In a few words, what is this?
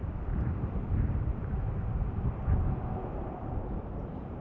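wind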